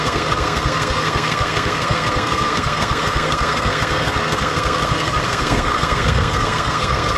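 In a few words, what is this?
engine starter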